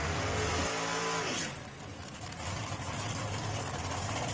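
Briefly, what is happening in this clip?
First-generation Chevrolet Camaro drag car's V8 running loud and steady.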